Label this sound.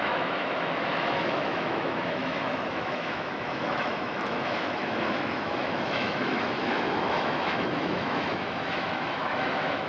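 jet airliner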